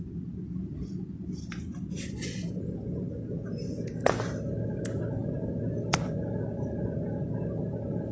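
Steady low machine hum, with a few brief rustles and sharp clicks from cables, insulation and the adapter being handled.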